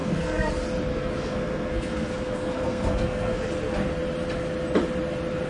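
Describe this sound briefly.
The inside of a Meitetsu Seto Line electric train's cab, with a steady hum at one unchanging pitch over a low rumble.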